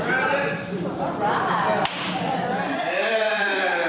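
A single sharp smack of a hand about two seconds in, over the overlapping chatter of a room of people.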